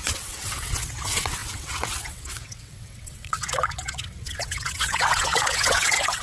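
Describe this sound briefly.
Water splashing and sloshing.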